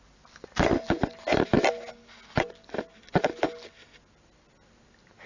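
A quick run of about a dozen sharp knocks and clatters right at the microphone, starting about half a second in and stopping around three and a half seconds in, with a brief ringing hum under the loudest ones: the sound of things being handled against or beside the camera.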